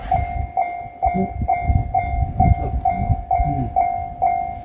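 Japanese railway level-crossing alarm ringing its repeated 'kan-kan' chime, one short ding about twice a second, a steady even rhythm that warns that a train is approaching the crossing.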